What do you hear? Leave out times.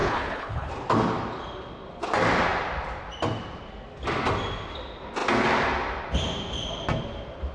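Squash rally.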